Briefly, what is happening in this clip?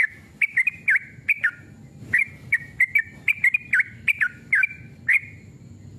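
Yellow-vented bulbul (trucukan) singing in full voice: long runs of quick, chattering whistled notes, phrase after phrase with only brief pauses between them.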